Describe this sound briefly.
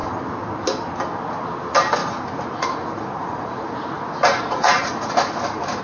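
A person climbing in a tree: scattered sharp knocks and snaps, about eight.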